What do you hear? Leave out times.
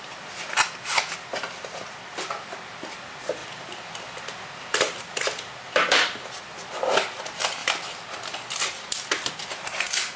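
Trading-card box packaging being handled and opened: irregular sharp crackles and clicks of plastic wrap and cardboard.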